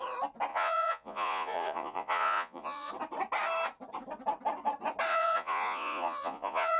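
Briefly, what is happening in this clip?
A flock of chickens clucking in dense, rapid strings.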